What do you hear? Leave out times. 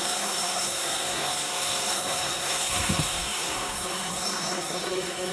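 DJI Phantom quadcopter's propellers buzzing steadily as it hovers low.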